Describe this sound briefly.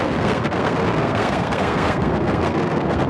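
Strong wind buffeting the microphone: a loud, steady rush of noise with small gusty swells.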